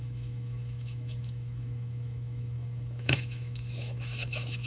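Fingers pressing and rubbing a clear sticker down onto a paper planner page: faint ticks at first, a single sharp tap a little past three seconds in, then soft scratchy rubbing. A steady low hum runs underneath.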